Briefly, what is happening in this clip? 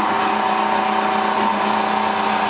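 Metal-cutting bandsaw (E300RH) running.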